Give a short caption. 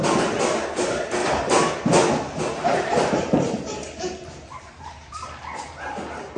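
A litter of 3.5-week-old puppies lapping and slurping mush from feeding pans, with small whimpers and yips among them.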